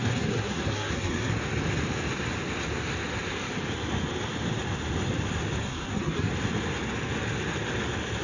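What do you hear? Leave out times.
Kuldeep 932 combine harvester cutting wheat: its engine and threshing machinery running with a steady, dense mechanical rumble and clatter.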